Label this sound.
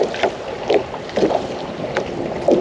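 water lapping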